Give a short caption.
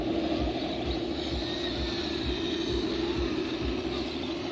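Electric motors and geared drivetrains of RC rock crawlers whining steadily as they crawl over rock.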